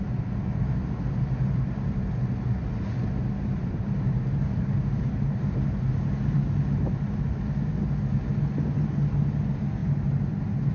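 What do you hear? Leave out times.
Volkswagen Kombi van's engine running steadily at road speed, heard from inside the cab as a steady low hum with tyre and road noise.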